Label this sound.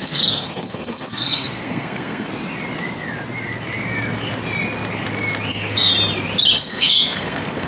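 songbird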